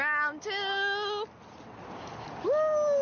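High-pitched, drawn-out wordless vocal cries: a short rising one, then one held steady for under a second, and a shorter falling one near the end, over a low steady outdoor background noise.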